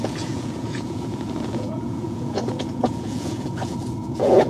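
Steady low rumble with a faint constant tone above it, a few soft clicks, and one short, muffled louder sound near the end.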